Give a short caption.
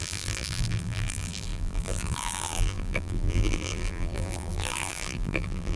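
Close-miked mouth chewing a sticky Rice Krispies treat: a soft, steady run of small crisp crackles and wet mouth clicks.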